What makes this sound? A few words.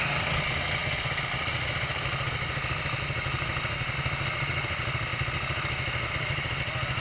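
dirt bike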